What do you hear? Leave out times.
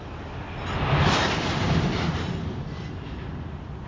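Freight train of covered hopper cars rolling slowly and braking to a stop, with metal clanks and bangs from the couplers.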